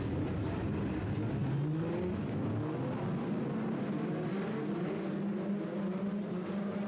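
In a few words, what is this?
race car engine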